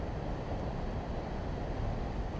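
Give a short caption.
Wind buffeting the microphone over breaking surf: a steady low rush.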